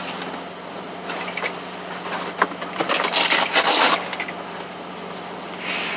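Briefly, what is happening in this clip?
Rustling and clattering of small objects being handled in a truck cab.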